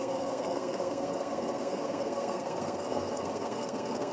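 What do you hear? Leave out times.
Electric motor of a Razor go-kart whining while driving.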